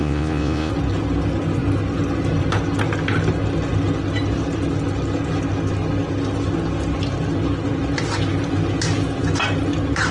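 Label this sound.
wok stirring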